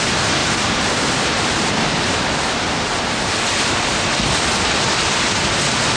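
Steady wash of small ocean waves breaking along the beach, with one short click about two-thirds of the way through.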